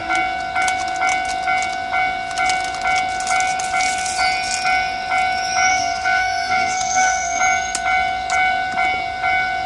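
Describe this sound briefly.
Level crossing warning bell ringing in an even, repeating pulse.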